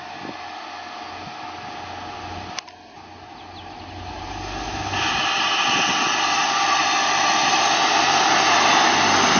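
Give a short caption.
BOB Integral diesel multiple unit arriving at the platform.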